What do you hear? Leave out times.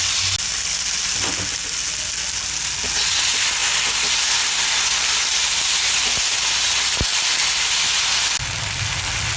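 Sliced bitter melon sizzling as it is stir-fried in a nonstick frying pan, with occasional clicks of chopsticks against the pan.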